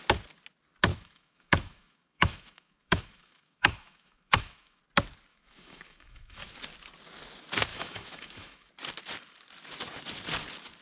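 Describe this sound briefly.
Dry wood being chopped with a blade.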